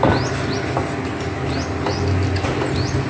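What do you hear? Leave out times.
Small birds chirping: many short rising tweets, over a steady low hum. A few light clicks, like utensils against bowls.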